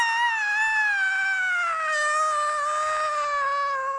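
A long, high-pitched cry voiced by an audiobook narrator: one held note that slides slowly down in pitch.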